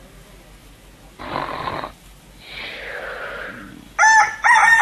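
A sleeping man snoring, two breathy rasps, then a rooster crowing about four seconds in, the loudest sound.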